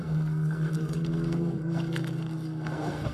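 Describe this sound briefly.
Boat motor humming steadily.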